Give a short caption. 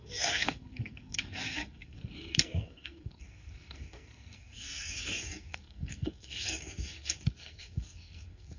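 A person eating instant noodles: slurping strands in short bursts and chewing, with a fork and spoon clicking and scraping against a ceramic bowl.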